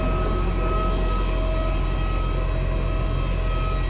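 Steady low drone inside a COBUS airport apron bus, its engine and air conditioning running, with a constant high whine over it.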